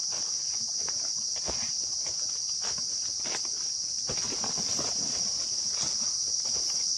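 Steady high-pitched drone of forest insects, with irregular footsteps crunching through dry leaf litter and brushing past undergrowth.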